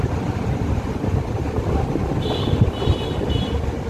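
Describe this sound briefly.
Car engine idling steadily.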